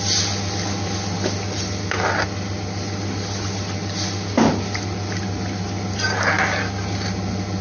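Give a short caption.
A long metal spoon stirring lentils in an aluminium pan, with a few short clinks and scrapes against the pan, over a steady low hum and hiss.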